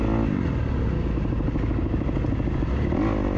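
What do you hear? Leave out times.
Dirt bike engine revving up and down as it is ridden along a trail, its pitch rising and falling again and again with throttle and gear changes.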